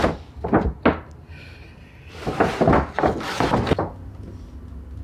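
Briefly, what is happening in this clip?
Cardboard packaging of an iPad Pro and Apple Pencil handled on a wooden desk: many short thunks, taps and clicks as boxes are knocked and set down.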